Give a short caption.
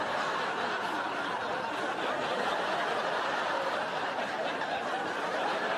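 Studio audience laughing: a dense, steady wash of laughter from many people that starts suddenly and keeps going.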